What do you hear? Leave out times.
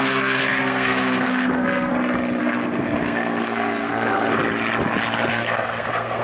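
Hawker Hurricane's Rolls-Royce Merlin V12 engine and propeller droning steadily as the fighter makes a display pass overhead.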